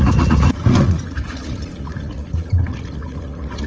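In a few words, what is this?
boat engine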